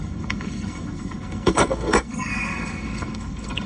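Crescent wrench knocking and clicking against the plastic back cap nut of an MC4 solar connector as the nut is turned loose: two sharp knocks a little under two seconds in, then a brief scraping sound.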